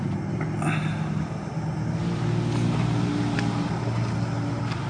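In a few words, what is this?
vehicle engine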